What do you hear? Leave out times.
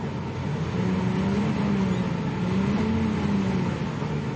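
Cabin sound of a LiAZ-677M city bus, its V8 petrol engine running.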